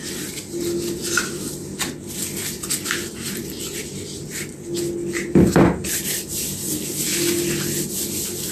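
Flour shaken from a plastic tub onto wet bread dough, with soft rustling of plastic gloves and wrap and small clicks as the tub is handled. One louder knock about five and a half seconds in.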